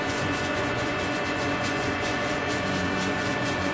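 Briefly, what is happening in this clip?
Steady machine hum made of several held tones, with frequent small crinkles and clicks from a plastic food-handling glove as minced meat is pressed and shaped onto a flat metal kebab skewer.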